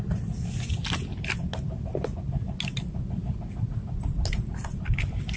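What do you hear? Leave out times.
Fresh lettuce leaves crinkling and crackling in small, irregular clicks as they are dropped into a wooden bowl.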